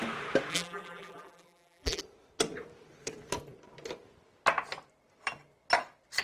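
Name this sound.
lathe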